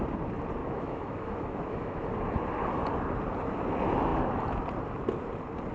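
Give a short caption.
Wind rushing over the microphone, with road noise from a moving Carrera Vulcan electric bike.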